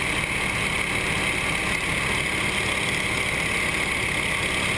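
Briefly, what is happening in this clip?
Nine-cylinder radial engine and propeller of a CJ-6A or Yak-52 trainer running steadily at formation cruise power, heard inside the cockpit.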